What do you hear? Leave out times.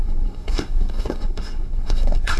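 Cardboard trading cards handled in a stack: cards slid off one at a time and laid down on a table, in scattered light clicks and rustles.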